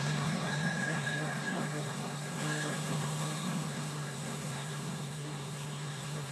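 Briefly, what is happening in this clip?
Wood-Mizer LT30 bandsaw mill with its 18-horsepower engine running, its band blade cutting through a burr oak log.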